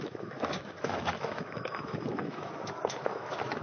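Rivian R1T electric pickup's tyres crunching over loose rocks and gravel, with irregular stone clicks and cracks; no engine is heard.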